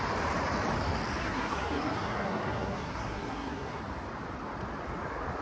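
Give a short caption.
Street traffic noise.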